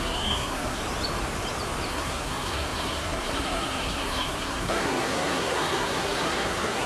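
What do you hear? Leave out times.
Forest ambience with a steady background hiss and faint calls of small birds.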